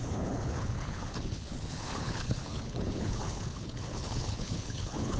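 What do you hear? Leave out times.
Wind buffeting an action camera's microphone while skiing, with skis hissing and scraping over groomed snow.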